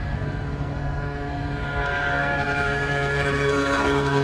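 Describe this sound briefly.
Road traffic running steadily.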